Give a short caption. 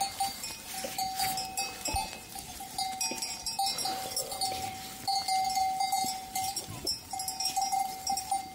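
Bells worn by a grazing herd of goats and sheep clanking and ringing irregularly as the animals move and feed.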